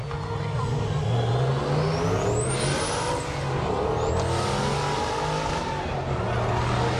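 A car engine revving hard as the car accelerates. Its pitch climbs, drops about three and a half seconds in, then climbs again, with a high whine rising alongside it.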